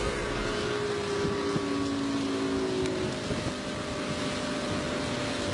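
Towing motorboat running steadily at speed: a continuous engine drone mixed with the rush of wind and water from the wake.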